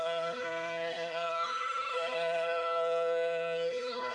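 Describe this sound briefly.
ACA Allertor 125 outdoor warning siren sounding its steady alert signal: a loud, unwavering chord-like tone that holds one pitch. It swells and fades gently as the siren's horn rotates.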